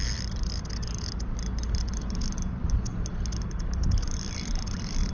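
Spinning reel being cranked steadily, its gears whirring as a hooked smallmouth bass is reeled in against the pull of the fish, with a steady low rumble underneath.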